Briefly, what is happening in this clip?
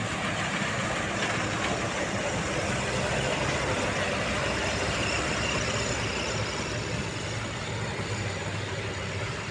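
Combine harvester working, cutting and threshing barley.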